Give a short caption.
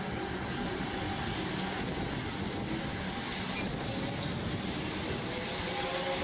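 Melbourne suburban electric multiple-unit train running along a station platform: a steady rumble of wheels on rail with a whine that rises and falls in pitch.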